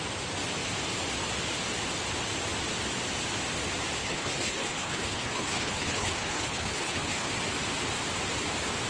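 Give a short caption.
A waterfall and the rocky stream below it rushing: a loud, steady, unbroken noise.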